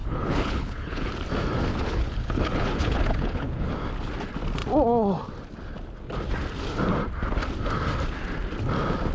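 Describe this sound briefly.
Steady wind rumble on the microphone mixed with rolling noise from an electric mountain bike descending a slippery, muddy and icy trail.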